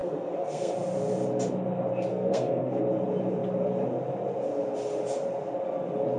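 Interior running noise of a 2012 New Flyer C40LF compressed-natural-gas transit bus in motion: a steady engine and drivetrain drone with a held whine, and a few brief rattles.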